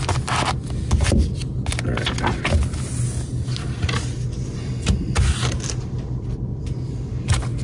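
Trading cards in clear plastic sleeves being handled and sorted by hand: scattered soft plastic rustles and light clicks, the sharpest about a second in, over a faint low steady hum.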